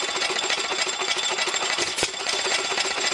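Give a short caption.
Antique Buzacott 2 hp open-crank, horizontal-cylinder hit-and-miss engine running.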